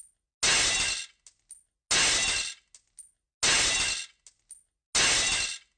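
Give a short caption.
Glass shattering.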